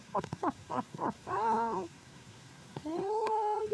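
An animal calling: a quick run of short calls, then two longer drawn-out calls, the last one rising and then held.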